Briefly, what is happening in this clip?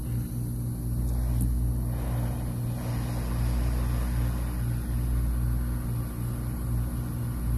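Hot air rework station blowing, a steady low hum with light air noise, as it heats a tiny component loose from a phone logic board.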